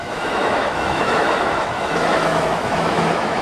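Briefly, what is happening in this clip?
Japanese level-crossing warning bell ringing steadily in a repeating pulse while electric trains cross. A white Yamatoji Rapid train rumbles through with a whine that falls in pitch.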